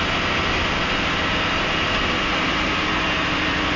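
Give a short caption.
Cummins ISMe-335E-30 inline-six diesel engine of a Transbus Trident III bus running as the bus drives along, its note shifting with road speed, heard from inside the bus.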